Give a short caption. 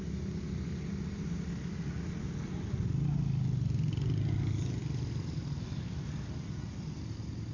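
Steady low engine rumble from road traffic and an approaching diesel locomotive.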